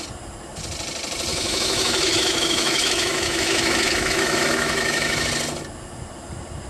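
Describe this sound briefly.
Wood lathe running with a white pine bowl blank while a turning chisel cuts the spinning wood in five passes, the steady hum of the lathe between them.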